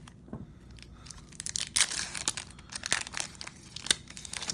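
Shiny foil wrapper of a hockey card pack crinkling and tearing as it is ripped open by hand, in irregular crackly bursts that are loudest about two seconds in.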